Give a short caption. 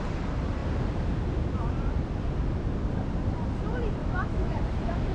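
Steady rushing noise of wind buffeting the microphone, with faint distant voices.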